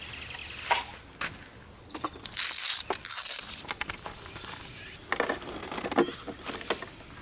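Handling of camping gear outdoors: scattered light clicks and knocks as a folding wooden stool, a solar panel's carry bag and a portable power station's cable are set up. Two short, loud rasps about two and a half seconds in are the loudest sounds.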